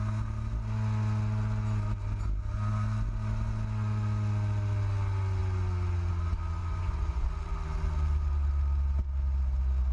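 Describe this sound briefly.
Rotax Max 125 cc two-stroke kart engine heard from onboard, its pitch falling steadily as the kart slows down.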